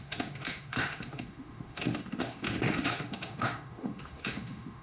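Irregular light clicks and knocks of small metal hardware and plastic blaster parts being handled and fitted together by hand on a wooden table.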